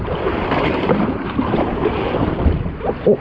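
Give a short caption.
Wind buffeting the microphone while small waves slap and slosh against the hull of a drifting jet ski.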